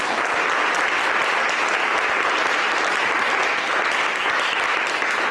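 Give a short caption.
Audience applauding, a dense, even clapping that holds at one level.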